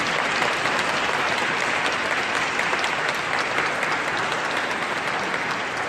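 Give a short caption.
Audience applauding.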